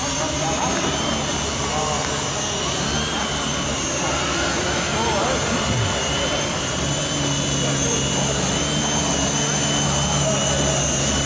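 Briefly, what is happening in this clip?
Small electric motor and propeller of an indoor foam RC plane, a HobbyKing Volador, whining steadily in flight, its pitch wavering slightly with throttle. A low steady hum runs underneath.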